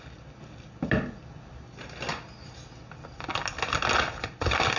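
Grated potato and onion pakora mixture being worked by hand in a bowl: a single knock about half a second in, then from past the halfway mark a run of quick rough rustling, crunching bursts.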